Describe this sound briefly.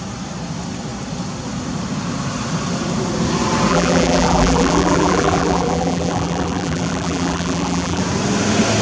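Motor vehicle engines passing.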